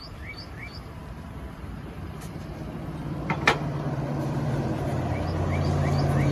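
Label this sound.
vehicle engine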